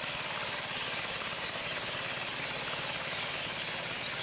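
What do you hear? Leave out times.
BCS walk-behind motor mower's engine running steadily under load, with a fast, even rhythm, as its cutter bar mows tall grass.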